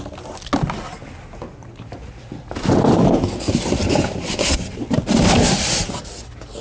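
Cardboard boxes and foam packing being handled: two spells of rubbing and scraping, about three seconds in and again around five and a half seconds.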